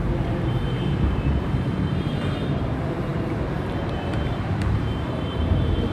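Cloth duster rubbed back and forth across a whiteboard, a steady scrubbing rub with a low rumble, as the board is wiped clean.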